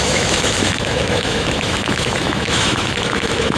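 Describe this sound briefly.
Steady rain, with irregular sharp ticks of raindrops landing close by.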